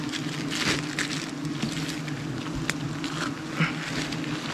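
Giant honeybees buzzing in numbers: a steady low hum, with scattered light rustles and clicks.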